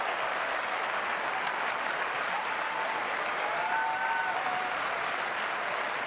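Large audience applauding steadily, with a few faint voices calling out over the clapping.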